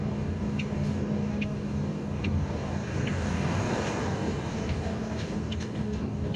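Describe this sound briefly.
A truck's diesel engine running steadily with tyre and road noise, heard from inside the cab on a rough road.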